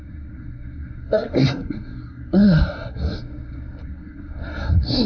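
A woman sneezing a few times, the first sharp sneeze about one and a half seconds in, with more sneezes over the following seconds. She blames the sneezes on allergies.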